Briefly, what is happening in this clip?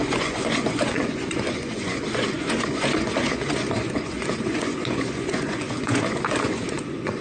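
Wire balloon whisk beating cake batter by hand in a plastic bowl: a rapid, continuous run of clicks as the wires work through the batter and strike the bowl.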